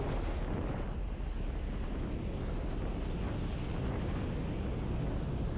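Loud, steady rush of wind through the open door of a skydiving plane in flight, buffeting the microphone.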